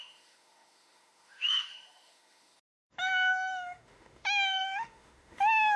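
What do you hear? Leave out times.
A run of calls from several different animals, one short clip after another with abrupt cuts between them.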